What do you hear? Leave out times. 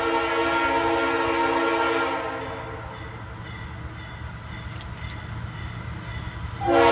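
Norfolk Southern diesel freight locomotive's multi-chime air horn blowing for a grade crossing.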